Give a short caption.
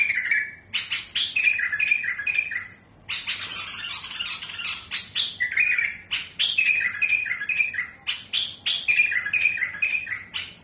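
Caged bulbul singing a fluent, unbroken series of repeated phrases in a rough, harsh voice. Rasping passages alternate with quick runs of three clear notes, with short pauses between phrases.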